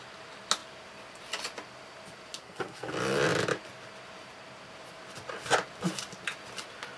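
A paper sticker label is peeled from its backing and pressed onto a cardboard box by hand: a few light taps and rubs, with a short rustling scrape a little after two and a half seconds in.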